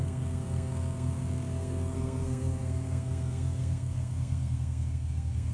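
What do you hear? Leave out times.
Small aircraft's engine drone heard inside the cabin, steady and loud, with a regular throbbing beat in the low end.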